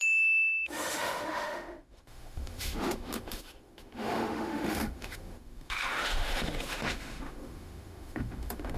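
Small magnetic balls and steel rods clicking and rattling as ladder sections built from them are handled and set in place, with a few short stretches of balls scraping and jostling against each other. Near the start there is a brief high steady beep, the loudest sound here.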